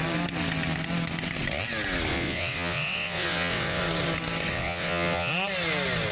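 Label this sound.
chainsaw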